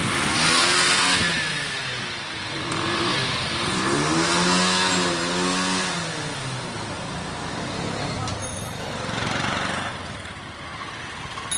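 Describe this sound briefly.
Busy street traffic: three-wheeler auto-rickshaw engines and motorbikes running and accelerating, with voices and occasional short horn beeps.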